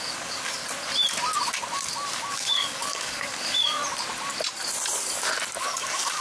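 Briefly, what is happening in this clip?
Close-up eating sounds: a man chewing, lip-smacking and sucking his fingers, as a run of sharp wet clicks and smacks. Birds call behind it.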